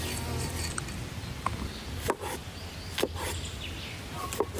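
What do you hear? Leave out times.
A large knife chopping on a wooden cutting board, slicing button mushrooms.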